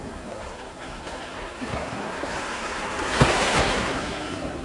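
Ocean surf on a beach: steady rushing water, with one wave swelling in, loudest about three and a half seconds in, then washing back down.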